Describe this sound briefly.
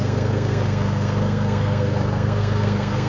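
Gasoline walk-behind rotary lawn mower running steadily while cutting rough grass and weeds.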